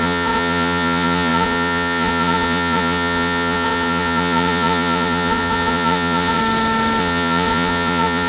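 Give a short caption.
Model airplane's motor and propeller running at a constant, steady pitch in cruising flight, with wind rushing over the airframe, heard from the onboard camera.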